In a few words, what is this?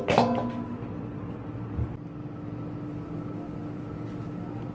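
metal bowl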